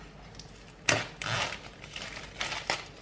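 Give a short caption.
Peeling the clear seal tabs off a cardboard product box and handling it.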